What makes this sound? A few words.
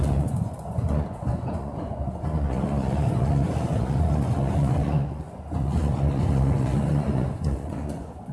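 vehicle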